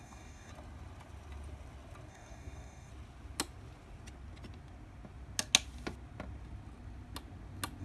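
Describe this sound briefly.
Brass HO-scale Union Pacific 4-8-4 FEF-3 model locomotive and tender running slowly, with a low motor hum and scattered sharp clicks of the wheels crossing rail joints.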